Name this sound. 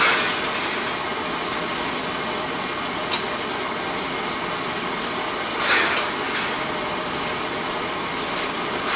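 factory machinery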